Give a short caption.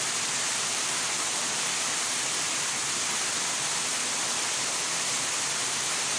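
Steady, unbroken rush of flowing water, even in level, with no distinct events.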